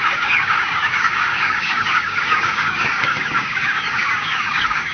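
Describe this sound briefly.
A large flock of 27-day-old broiler chickens, many birds calling over one another in a dense, continuous din.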